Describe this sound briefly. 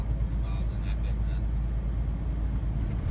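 Steady low drone of a semi truck's diesel engine and tyre noise, heard from inside the cab at highway speed.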